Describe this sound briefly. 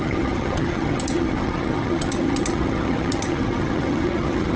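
Light, sharp clicks at a computer, about nine scattered irregularly, some in quick pairs, over a steady low hum.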